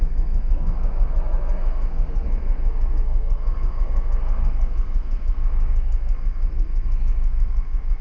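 2013 Audi Q5's 2.0-litre turbocharged four-cylinder engine idling, a steady low rumble heard from inside the cabin. The engine is misfiring, with cylinder 3 counting up misfires.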